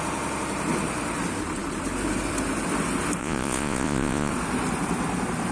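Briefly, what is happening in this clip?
Road roller's diesel engine running steadily.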